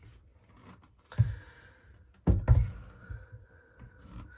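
A few dull thumps and knocks of objects being handled, the loudest about two and a half seconds in, with quiet between them.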